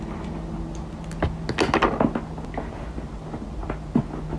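A cardboard shipping box being cut open with scissors: a run of sharp snips and clicks, the loudest about two seconds in, with another near four seconds, then rustling near the end.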